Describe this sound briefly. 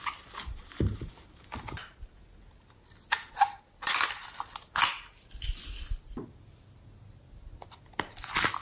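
Hands pressing, peeling and lifting sheets of slime, heard as irregular bursts of sticky, wet handling noise with short quiet gaps between them.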